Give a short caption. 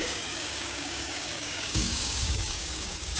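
Steady hiss of tap water running into a plastic bowl in a sink, with a few soft knocks.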